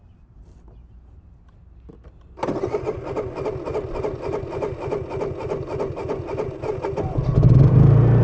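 Propane-converted Honda EU3000is inverter generator being electric-started: about two and a half seconds in, its engine is cranked with a fast, even chugging for around five seconds, then catches near the end and runs up to a steady, louder note.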